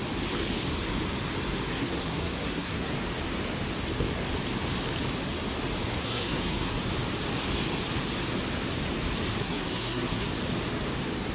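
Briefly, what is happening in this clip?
Steady rush of churning, foaming canal water below.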